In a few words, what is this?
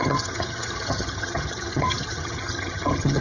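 frying food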